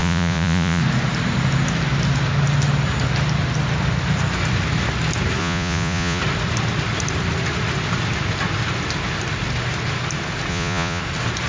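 Steady light rain falling, a drizzle, with scattered single drops ticking sharply close by.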